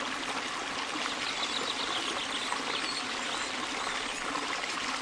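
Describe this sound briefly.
A wok of saucy chicken, vegetables and spaghetti sizzling and bubbling over a high flame while the noodles are tossed through it with a spatula: a steady frying hiss with faint crackles, and a few short, high, falling chirps now and then.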